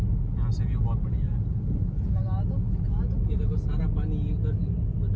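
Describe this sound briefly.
Steady low road and engine rumble inside the cabin of a moving car, with quiet talking over it.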